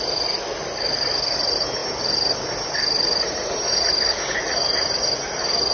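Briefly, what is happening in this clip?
Insects in chorus.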